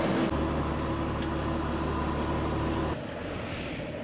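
Motorboat engine running with a steady low hum that cuts off about three seconds in, leaving the rush of wind and waves on the water.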